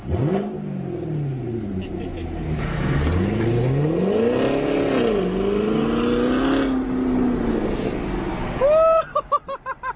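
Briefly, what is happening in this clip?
Chevrolet Corvette V8 on new exhaust tips, accelerating.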